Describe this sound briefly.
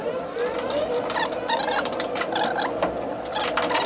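Rapid, busy clicking and rattling over a steady hum while wires are terminated into a fuse board with a screwdriver.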